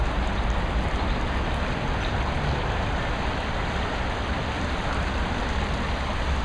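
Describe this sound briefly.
Rainwater runoff flowing in a shallow sheet down a tarmac lane, a steady rushing and trickling of water.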